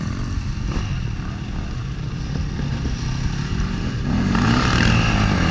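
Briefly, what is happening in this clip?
Several enduro motorcycles revving hard on a muddy climb, their engines rising and falling in pitch again and again. The riders are working the throttle as the rear wheels spin and throw mud on the waterlogged, slippery track.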